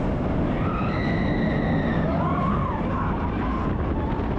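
Expedition Everest roller coaster train rumbling fast along its steel track, heard from a rider's seat. High wavering tones rise and fall over it around the middle.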